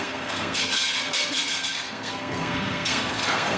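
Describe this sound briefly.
Chromed steel wheel rims clinking and clanking against one another and against metal tanks as a bundle is handled, in irregular sharp strikes over a steady low machine hum.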